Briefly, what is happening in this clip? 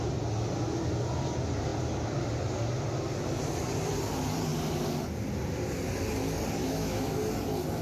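A field of 604 crate late model dirt cars' small-block V8 engines running at race speed, many engines at once in a loud, steady drone that swells and fades a little as the pack passes.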